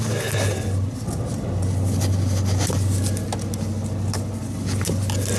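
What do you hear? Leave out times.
Nylon zip ties being pulled tight around a cigarette-lighter plug and socket, with scattered small clicks and scrapes.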